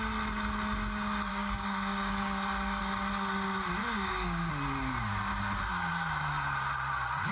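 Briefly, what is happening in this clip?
ProBoat Voracity RC speedboat's brushless electric motor and hull running flat out across the water, picked up from on board with heavy spray hiss.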